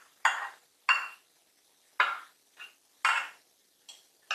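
Metal spoon scraping and clinking against the rim of a stainless steel saucepan as caramel is worked out of it: about seven short, sharp scrapes and taps at irregular intervals, some with a faint metallic ring.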